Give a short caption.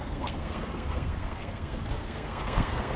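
Small sea waves washing against shoreline rocks, with wind rumbling on the microphone.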